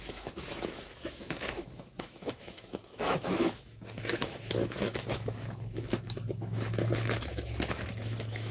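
DJI Fly More shoulder bag being handled: its nylon fabric rustles and small clicks come from the strap buckle and zipper as the zipper of the front pocket is worked open. A low steady hum comes in about halfway through.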